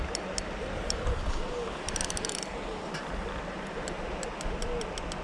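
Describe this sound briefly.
Spinning fishing reel ticking in irregular runs of quick clicks.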